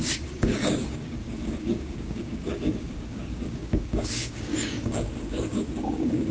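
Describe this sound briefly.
Fountain pen nib scratching faintly across Rhodia paper as cursive words are written, an uneven run of short soft strokes.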